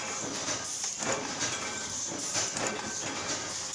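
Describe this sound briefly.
Power-press machinery in a sheet-metal stamping shop running with a loud, continuous clatter, full of irregular metallic knocks and clinks.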